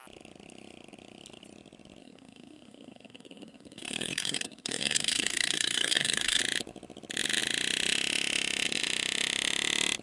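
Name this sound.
engraving handpiece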